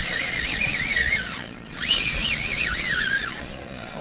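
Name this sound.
fishing reel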